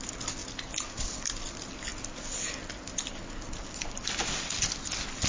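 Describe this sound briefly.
Close-up eating sounds: people chewing and crunching puffed rice (murmura) and fried snacks, with many short wet mouth clicks and smacks.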